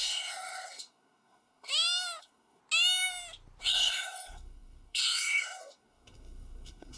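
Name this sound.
cat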